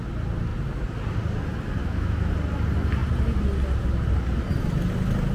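Low, steady rumble of street traffic, a vehicle engine running close by that swells a little about two and a half seconds in.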